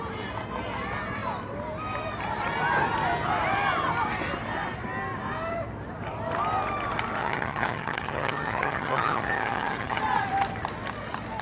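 Several voices shouting and calling out at once across a soccer field, players and spectators overlapping, loudest in the middle. A run of sharp clicks comes in the second half.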